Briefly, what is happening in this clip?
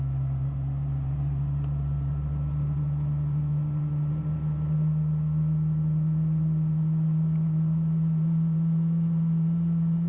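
Boeing 777-300ER's GE90-115B jet engines heard from inside the cabin, a loud steady drone whose low hum slowly rises in pitch as the engines spool up before departure.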